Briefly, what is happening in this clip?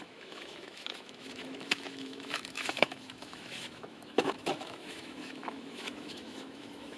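Hands pressing and working compost in a large plastic tub: soft rustling and crackling of the soil, with scattered sharp clicks and knocks.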